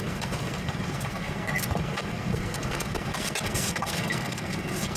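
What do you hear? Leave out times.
Home-kitchen cooking clatter: scattered clicks and knocks of utensils, bowls and pans being handled, over a steady low hum.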